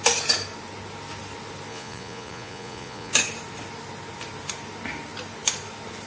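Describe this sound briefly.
Steel spoon clinking against a dish and a stainless-steel puttu tube as grated coconut is spooned in.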